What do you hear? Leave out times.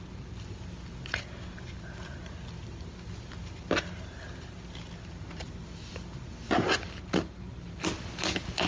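Fluffy slime being squished and stretched by hand close to the microphone: sticky, crackling pops as air pockets burst. After a quiet start with a couple of single clicks.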